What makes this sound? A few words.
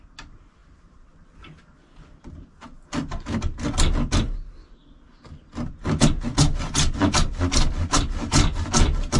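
hand saw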